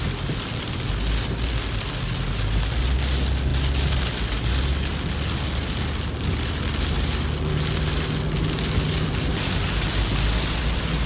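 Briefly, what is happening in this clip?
Heavy rain pelting the windshield and roof of a moving car, heard from inside the cabin, over the steady low rumble of the car on the wet road.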